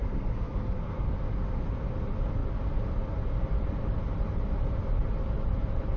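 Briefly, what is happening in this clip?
1965 Chevrolet Corvair's air-cooled flat-six pulling away.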